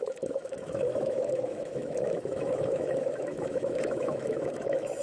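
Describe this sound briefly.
Scuba diver breathing through a regulator underwater.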